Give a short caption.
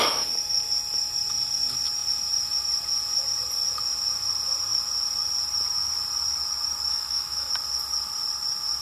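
Night insects, crickets or similar, giving a steady, unbroken high-pitched trill, with a fainter lower trill coming and going.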